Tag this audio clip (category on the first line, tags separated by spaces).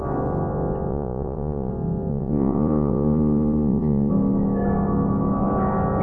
Soundscapes > Other
dischordant wind strings swells storm